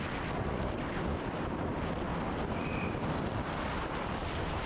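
Wind buffeting the microphone at speed over the rumble of a downhill mountain bike on a dry, rocky dirt trail.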